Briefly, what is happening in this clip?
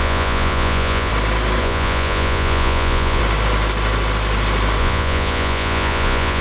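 2001 John Deere 410G loader backhoe's four-cylinder turbocharged diesel engine running steadily while the backhoe arm digs and swings soil, its loud drone dipping briefly several times.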